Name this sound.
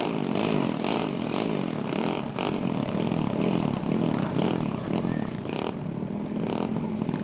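mini trike engine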